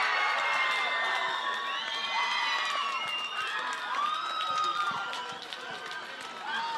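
A crowd of young people cheering and shouting, many high-pitched voices at once, loudest at first and fading away over the seconds.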